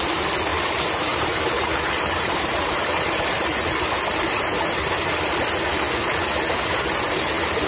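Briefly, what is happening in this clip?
Steady rush of running water, an even noise that holds level throughout.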